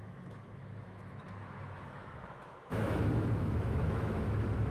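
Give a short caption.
Sport motorcycle engine running steadily just after a push-start.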